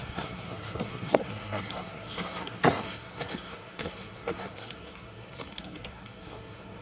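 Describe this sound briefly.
Eating by hand from a cardboard box.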